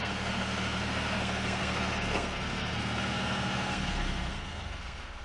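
John Deere 1050 compact tractor's three-cylinder diesel engine idling steadily; its note drops and gets a little quieter about three and a half seconds in.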